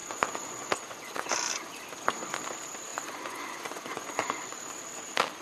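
A high-speed camera shutter clicking in irregular, scattered clicks. A faint high-pitched steady tone comes and goes behind it, and a short hiss sounds about a second in.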